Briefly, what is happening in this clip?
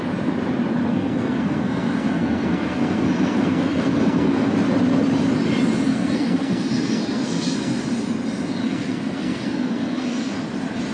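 Double-stack intermodal freight train's well cars rolling steadily past, their wheels rumbling on the rail.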